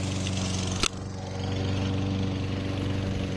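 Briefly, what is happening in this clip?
Petrol lawn mower engine running steadily.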